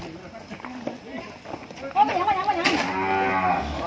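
A cow moos once, a long low call lasting nearly two seconds, starting about halfway in.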